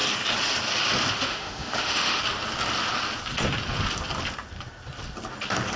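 Large corrugated plastic insulation-blower hose rustling and scraping as it is carried and laid out, with two sharp knocks about three and five seconds in.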